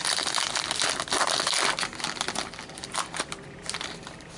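Foil wrapper of a hockey card pack crinkling and tearing as it is ripped open by hand. The crackling is dense for the first two seconds, then thins to scattered crackles.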